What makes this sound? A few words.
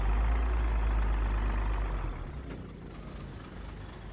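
dump truck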